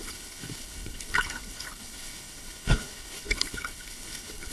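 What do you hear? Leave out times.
Muffled underwater water noise with scattered short clicks and knocks.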